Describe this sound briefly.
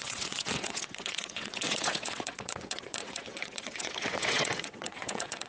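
Plastic crinkling and crackling as it is handled.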